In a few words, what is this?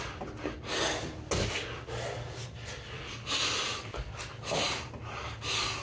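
breathing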